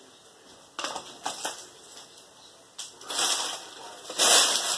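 Several short rustling, crunching handling noises, the longest and loudest near the end.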